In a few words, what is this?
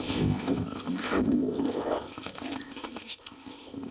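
water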